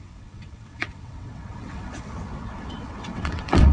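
A click about a second in and rustling movement, then a Mitsubishi ASX car door shut with a single loud thump near the end.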